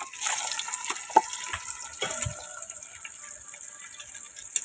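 Fish pieces frying in hot oil in an aluminium pot: a steady sizzle with small crackles, starting about half a second in as a piece goes into the oil, with a few sharper clicks.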